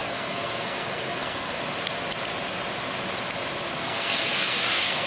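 Steady background hiss with a few light clicks as the wires and connectors on a toy electric scooter's battery are handled, and a brief louder hiss lasting about a second, starting around four seconds in.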